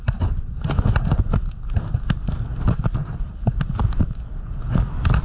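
Snowboard running over chopped-up, lumpy powder: an irregular, rapid clatter of knocks as the board hits the bumps in the snow, over a steady low rumble.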